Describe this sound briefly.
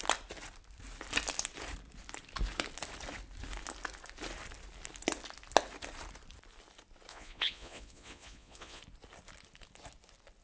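Hands squeezing and stretching thick slime mixed with foam balls and beads, giving sticky crackling and sharp pops.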